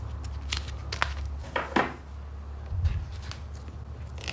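Gloved hands handling a piece of adhesive tape and peeling its paper backing: a few short crinkles and clicks and one dull knock about three seconds in, over a low steady hum.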